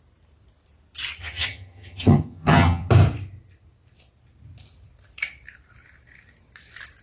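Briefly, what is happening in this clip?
Two raw eggs cracked on the edge of a ceramic bowl and broken open into it: short sharp taps and crunching of eggshell.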